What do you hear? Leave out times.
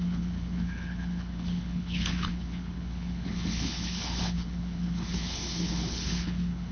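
Flat paintbrush rubbing across stretched cotton fabric in a wooden embroidery hoop, a few scratchy strokes.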